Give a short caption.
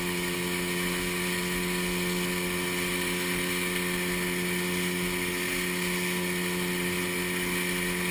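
Outboard motor on a small open boat running at a steady cruising speed, one unchanging engine note over water rushing past the hull.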